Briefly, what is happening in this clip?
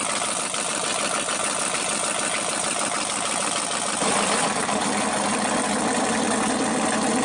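Chevrolet 454 big-block V8 on an engine run stand, idling through short open exhaust pipes.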